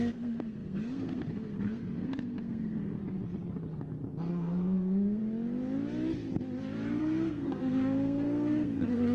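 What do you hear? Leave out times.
Turbocharged inline five-cylinder engines of Audi Quattro rally cars at full throttle, the pitch climbing and dropping again and again as they accelerate through the gears and lift off. Several separate passes follow one another with sudden changes in sound between them.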